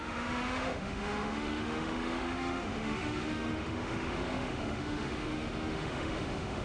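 Motorcycle engine accelerating hard through the gears. The pitch climbs in each gear and drops sharply at each upshift, several times.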